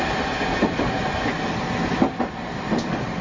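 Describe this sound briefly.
Nagasaki Electric Tramway streetcar running along its track, heard from inside the car: a steady rumble of wheels and running gear, with a few knocks at irregular spacing as the wheels pass over rail joints.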